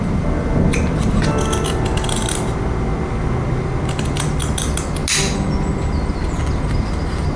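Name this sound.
scissors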